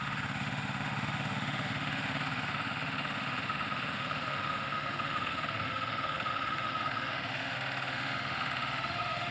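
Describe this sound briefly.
Single-cylinder diesel engine of a two-wheel hand tractor running steadily under load as it pulls cage wheels and a harrow through a flooded rice paddy.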